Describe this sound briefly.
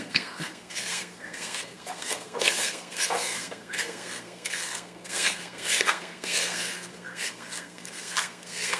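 A spoon stirring and scraping a thick mix of chocolate cookie crumbs and cream cheese in a bowl, in repeated irregular rubbing strokes.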